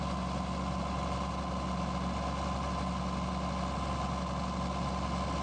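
John Deere tractor's diesel engine running steadily while it pulls a boom sprayer, with a steady high whine over the engine.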